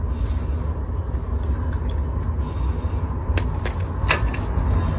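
Teflon thread tape being wrapped onto a small threaded fitting by hand: light crackles and small clicks, with two sharper clicks about three and four seconds in, over a steady low rumble.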